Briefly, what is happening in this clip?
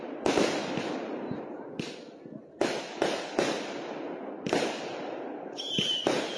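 Consumer aerial repeater fireworks firing: a rapid string of sharp bangs as shots launch and burst overhead.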